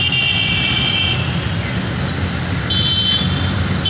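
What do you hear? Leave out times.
Crows cawing.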